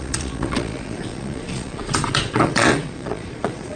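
Handling noise from hands working a small piece of fabric and stuffing on a tabletop: scattered light clicks and rustles, with a quick run of louder taps a little past halfway.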